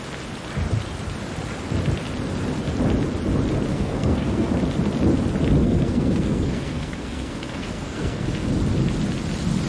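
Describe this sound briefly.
Steady rain with thunder rolling in several long, deep swells.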